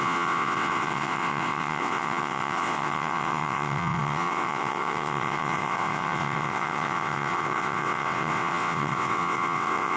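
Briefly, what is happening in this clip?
Boat engine running steadily, heard underwater through a camera housing as a constant hum with fixed tones over a hiss.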